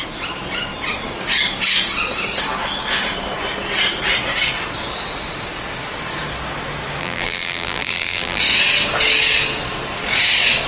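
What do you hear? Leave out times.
Monk parakeets calling.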